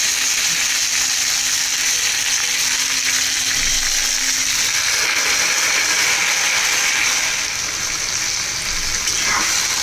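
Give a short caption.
Hot oil sizzling in a cast-iron kadai as a tempering of split lentils and dried red chillies fries, with a steel spatula stirring and scraping the pan.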